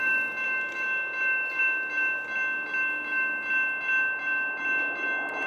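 Railroad grade crossing warning bell ringing steadily, a little under two rings a second, with an even, unchanging rhythm.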